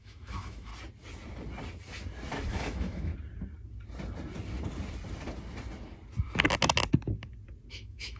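Handling noise from a phone being moved about: rubbing, rustling and a low rumble, with a cluster of loud knocks and rubs about six and a half seconds in.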